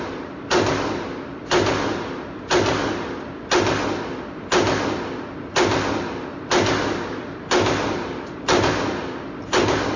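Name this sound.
pistol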